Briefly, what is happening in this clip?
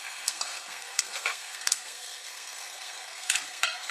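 Fried chicken pieces sizzling in thickened sauce in a wok as they are stirred and tossed to coat, with scattered scrapes and clicks of the utensil against the pan.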